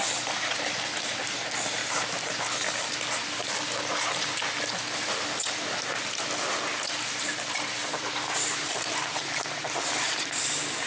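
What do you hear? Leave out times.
Boxer puppies nursing from their mother: irregular wet sucking and smacking clicks, with a low steady hum under them.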